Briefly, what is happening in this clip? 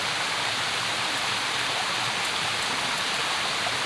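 Steady rush of a mountain stream's falling water, with no single splashes standing out.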